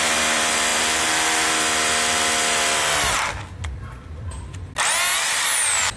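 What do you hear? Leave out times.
Rotary hammer drilling into a concrete block with a small 3/16-inch SDS Plus bit.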